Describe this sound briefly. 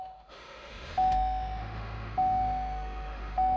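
A dashboard warning chime repeating quickly.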